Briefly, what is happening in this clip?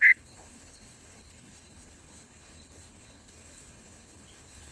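Short, clear bulbul calls in small clusters.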